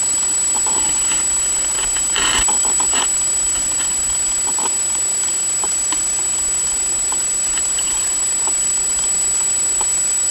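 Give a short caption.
Underwater recording through an action camera's waterproof housing.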